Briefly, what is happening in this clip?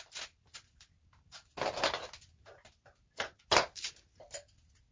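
Adhesive mirror reflector tape being peeled and pressed onto the table's metal frame: a series of short, irregular scratchy bursts with quiet gaps between them.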